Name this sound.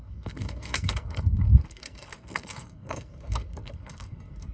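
keys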